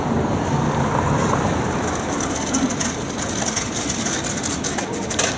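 Steady rumble of city street noise and traffic, with a sharp click about five seconds in.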